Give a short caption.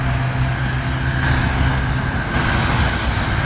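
Steady low motor hum.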